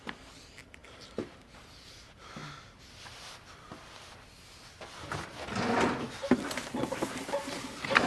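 Rummaging through a nightstand drawer: objects shuffling and knocking against each other, with a few sharp clicks. It starts about halfway in, after a few faint ticks.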